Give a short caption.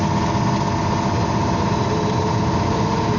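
BKM-321 trolleybus under way, heard from inside.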